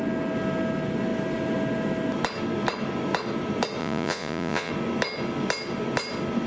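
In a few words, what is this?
hammer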